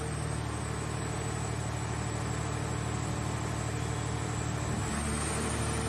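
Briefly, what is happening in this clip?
Engine-driven hydraulic power unit of a mobile car baler running steadily under load.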